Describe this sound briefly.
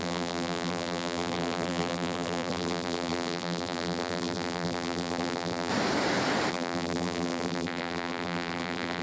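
Steady rush of a fast mountain river tumbling over rocks in white-water rapids.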